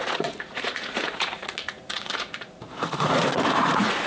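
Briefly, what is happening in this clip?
Water running steadily from a Dometic Go battery-powered faucet on a hydration jug.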